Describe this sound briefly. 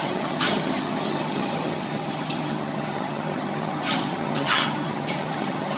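Knife filleting a fish on a plastic cutting board.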